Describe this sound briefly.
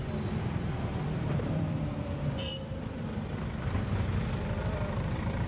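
Tractor engine running steadily while driving along a road.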